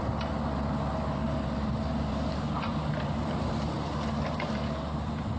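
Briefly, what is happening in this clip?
Kubota mini excavator's diesel engine running steadily in the distance, with a few sharp clicks and cracks from the tree shearing work.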